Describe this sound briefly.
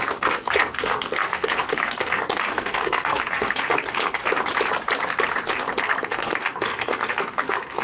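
A crowd applauding, many hands clapping steadily.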